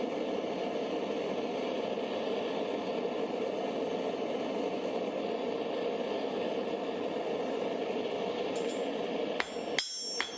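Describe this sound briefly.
Mr. Volcano Hero propane forge burner running with a steady rush.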